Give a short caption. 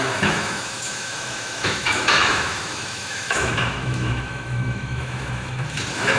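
MP-1800 pneumatic sheet feeder for corrugated board running.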